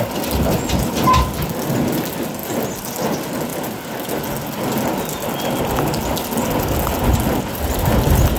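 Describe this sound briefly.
Light rain pattering steadily.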